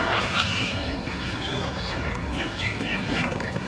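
Birds chirping: many short, quick chirps and calls in close succession.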